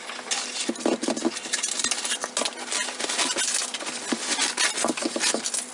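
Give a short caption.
Masking tape and paper-towel masking being peeled and pulled off a painted 3D-printed model.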